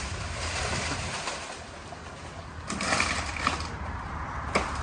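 A foot kicking the trunk of a dead jackfruit tree to topple it: a rustling, scraping stretch a few seconds in, then one sharp knock near the end.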